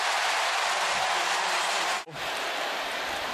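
Steady crowd noise from a large stadium crowd at a football game. It cuts out abruptly about two seconds in and comes back quieter.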